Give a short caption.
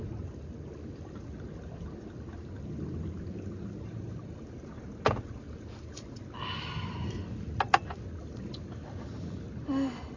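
Steady rush of a valley stream.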